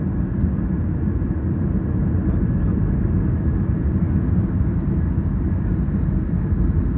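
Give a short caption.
Airliner engines running steadily at idle, heard from inside the cabin, with a constant hum and a faint steady whine and no build-up in power while the aircraft holds on the runway.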